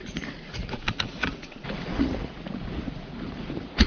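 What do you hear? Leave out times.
Canvas tipi tent being taken down: fabric rustling and shifting around the centre pole.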